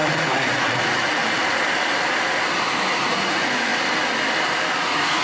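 Steady whooshing of a small electric blower running at an even speed, like a hair dryer.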